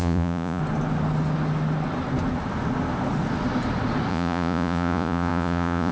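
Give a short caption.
Steady engine and tyre road noise inside a minivan's cabin, accelerating up an on-ramp and onto a highway.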